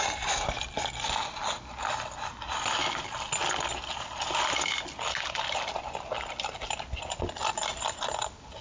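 A silicone zip coin purse being handled close up: a loud zip rasp at the start as it is closed, then irregular scratchy rubbing and small clicks from the zip and its metal pull. These die away about eight seconds in.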